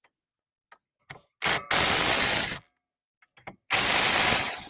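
Cordless impact wrench hammering in two bursts of about a second each, running the brake caliper bolts down tight.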